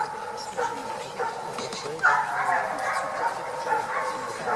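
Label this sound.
dog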